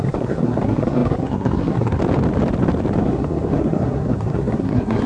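A moving bass boat: steady wind buffeting the microphone over the running outboard engine and water rushing along the hull.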